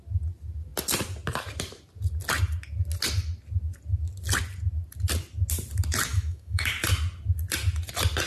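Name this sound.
slime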